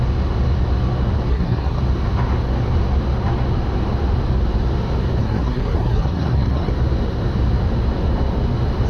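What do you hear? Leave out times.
Inside the driver's cab of an NS SGM Sprinter electric multiple unit running on the line: a steady low rumble and hum.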